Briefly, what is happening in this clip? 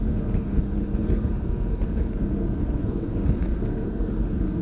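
Steady road noise from a vehicle-mounted camera moving along an asphalt road: tyre rumble and wind, with a faint droning hum that wavers in pitch. A couple of brief knocks stand out.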